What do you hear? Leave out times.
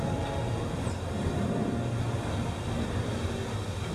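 Steam-driven sternwheel riverboat (the Liberty Belle) moving off, its paddlewheel churning and splashing the water over a steady mechanical rumble.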